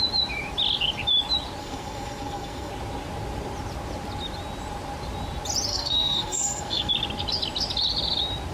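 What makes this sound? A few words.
robin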